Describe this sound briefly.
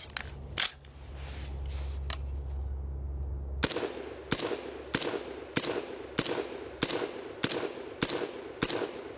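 A few metallic clicks as a magazine is seated in a Brownells BRN-Proto AR-15 replica rifle.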